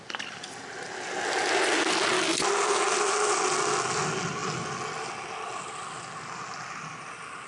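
A vehicle passing by: a hissing rush that swells over a couple of seconds, peaks, then fades away over the next few seconds, with a single sharp click near its loudest point.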